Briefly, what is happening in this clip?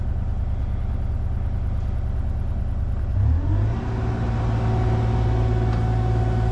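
Excavator's diesel engine running steadily.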